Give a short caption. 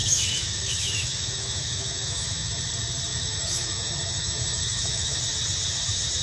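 Baby macaque giving shrill, very high squeals.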